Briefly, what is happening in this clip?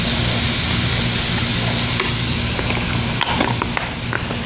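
Onions and mushrooms sizzling steadily in a cast iron skillet, with scattered light clicks and taps from a plastic spice-shaker lid as dried thyme is shaken in. A steady low hum runs underneath.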